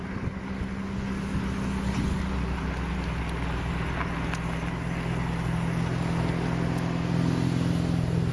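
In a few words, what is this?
vehicle engine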